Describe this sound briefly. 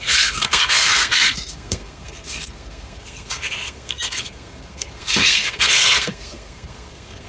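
A photo print and a shrunken plastic sheet rubbing and sliding against each other and a tabletop as they are handled, in several short scraping bursts.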